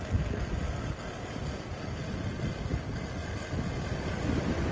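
Wind buffeting the microphone, a steady uneven rumble, over the hiss of ocean surf breaking on the beach.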